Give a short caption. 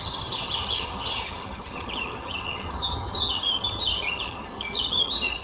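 Birds chirping and singing in several bursts of quick, stepping high notes over a steady faint hum.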